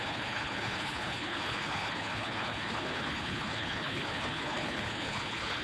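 Heavy eight-wheel tipper truck's diesel engine running steadily while its hydraulics raise the dump body to tip a load of soil.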